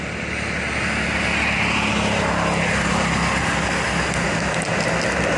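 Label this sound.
engine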